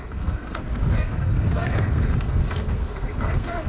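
Wind buffeting the action camera's microphone while riding a mountain bike along a dirt trail: a steady low rumble that grows louder about a second in. Faint voices show through it at times.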